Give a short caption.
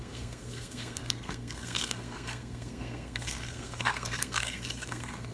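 Irregular soft crunches and crackles, close and scattered.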